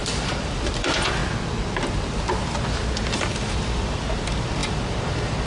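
A few sharp clicks and light knocks from a DVD player and its cable plugs being handled, the loudest about half a second in.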